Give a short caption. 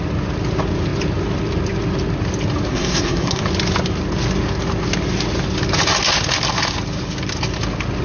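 A person eating a sandwich: chewing and small crackles and scrapes of the food and its wrapping in the hands, over a steady low hum inside a car cabin.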